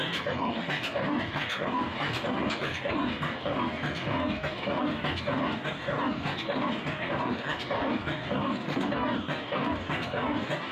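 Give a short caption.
Nafees 26 HP slow-speed diesel engine running steadily.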